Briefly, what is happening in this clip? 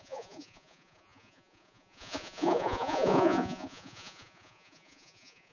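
Lion snarling.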